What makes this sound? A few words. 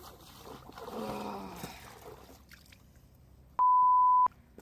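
beep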